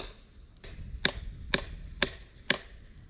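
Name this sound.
hammer blows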